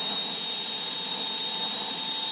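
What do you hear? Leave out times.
The turbine engine of the 'Jet Cadet', a 1967 Cub Cadet 125 garden tractor converted to a 60-horsepower, 64,800 rpm turbine, running with a loud rushing exhaust and a steady high whine.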